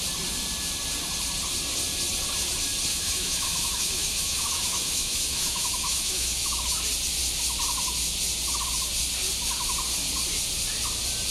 Many elderly people doing exercise in the park, Bird calls, Cicadas cry
Da’an District, 台北聯絡線, 17 July 2015